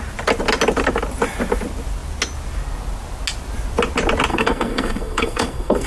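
Hand ratchet clicking in quick runs of sharp ticks, with short pauses between strokes, as it undoes a lawnmower's handlebar bolt.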